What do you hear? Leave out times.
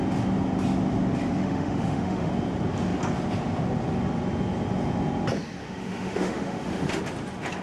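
SMRT C151 metro train heard from inside the car, slowing into an underground station.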